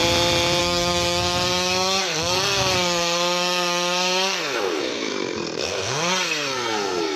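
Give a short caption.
Stihl MS 382 two-stroke chainsaw cutting into a felled teak log. It revs up and down a few times.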